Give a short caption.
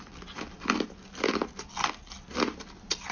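Hard clear ice being bitten and chewed.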